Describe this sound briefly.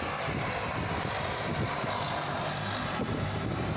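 Wind buffeting the phone's microphone from a moving vehicle, over a steady low engine hum and road noise.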